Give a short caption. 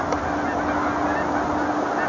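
A large flock of Canada geese honking continuously, with many birds calling over one another.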